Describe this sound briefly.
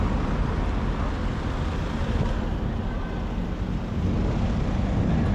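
City road traffic.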